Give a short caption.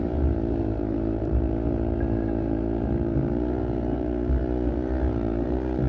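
Trail motorcycle engine running hard under load, its revs rising and dipping over and over as the throttle is worked, with no break in the sound.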